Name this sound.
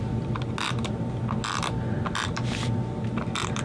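tape runner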